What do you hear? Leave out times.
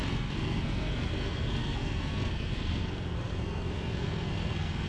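A 1964 Honda CA77 305 Dream's 305 cc four-stroke twin-cylinder engine running under way.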